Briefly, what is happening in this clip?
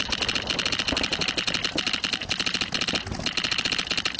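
Paintball markers firing in fast, near-continuous ramping streams.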